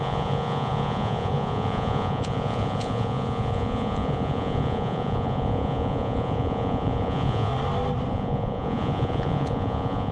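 Street Stock dirt-track race car's engine running hard, heard from inside the cockpit, its pitch falling and rising as it goes round the oval.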